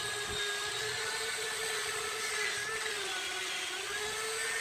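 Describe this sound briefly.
Electric power tool motor running steadily with a high whine; its pitch briefly rises and falls a few times as the load on it changes.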